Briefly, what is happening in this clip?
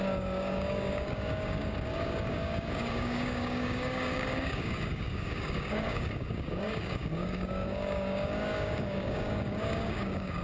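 Minisprint race car's engine at racing speed, heard from the cockpit.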